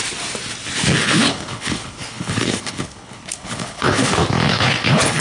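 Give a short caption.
Zipper on a fabric packing cube stuffed full of clothes being pulled closed in several short rasping pulls.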